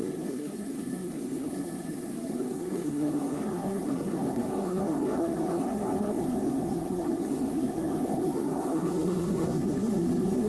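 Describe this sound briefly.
Jet fighters flying overhead in formation: a steady rushing jet noise that grows gradually louder.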